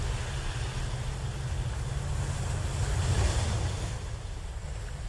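Sea waves washing against the rocks of a breakwater, with wind rumbling on the microphone; a wave breaks and sprays over the rocks about three and a half seconds in.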